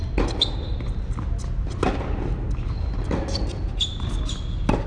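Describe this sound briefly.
A tennis rally on an indoor hard court.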